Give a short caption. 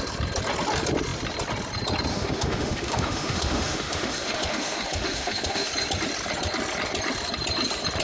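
Champion 6 hp stationary oil engine running steadily.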